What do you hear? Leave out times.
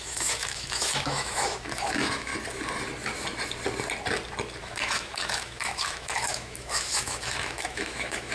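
Close biting, crunching and chewing of fried chicken drumsticks coated in hard tanghulu sugar candy.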